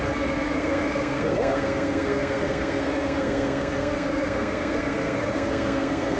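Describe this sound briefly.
Steady mechanical hum from nearby machinery, holding several constant pitches at an even level.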